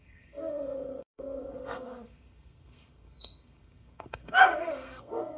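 A woman whimpering in exaggerated fright at a power cut in the dark: two drawn-out, high whines, the second, about four seconds in, the louder.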